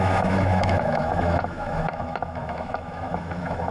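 Polini 250 single-cylinder two-stroke engine of a weight-shift trike ultralight running, throttled back about a second in to a lower idle while the trike taxis on skis. A few sharp clicks sound over the engine.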